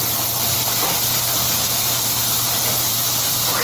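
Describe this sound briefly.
Hands scrubbing a wet, soapy standard poodle's coat in a grooming tub, over a steady hiss.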